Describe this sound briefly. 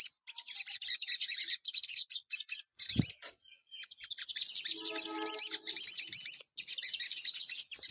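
Olive-backed sunbirds singing: rapid, high twittering chirps in bursts with short gaps.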